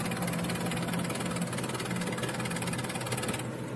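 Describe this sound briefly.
Tractor diesel engines running hard in a tug-of-war pull, the nearer one a Sonalika 750 four-cylinder, with a loud steady clatter.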